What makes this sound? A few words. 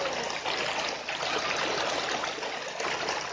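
stream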